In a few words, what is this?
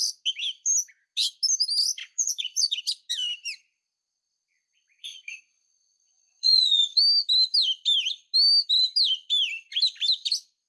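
magpie-robin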